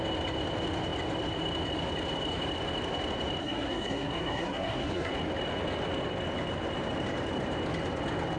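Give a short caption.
Two diesel locomotives running past together: a Class 20 with its English Electric 8SVT engine leading a Class 27 with its Sulzer engine, engines running steadily. A steady high whine sits over the engine noise throughout.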